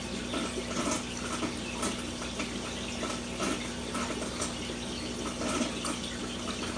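Aquarium water trickling and dripping with irregular small splashes, over a steady low hum.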